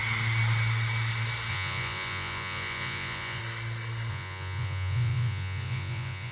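Battery-powered Ryobi 80-volt zero-turn riding mower running with its mulching blades spinning, mulching fallen leaves: a steady hum with a hiss over it. It fades as the mower drives away, swells again a little past the middle, then falls off.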